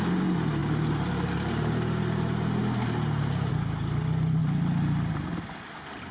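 UAZ off-roader's engine running at low revs as the vehicle crawls through mud, the note swelling a little and then fading about five and a half seconds in as it pulls away.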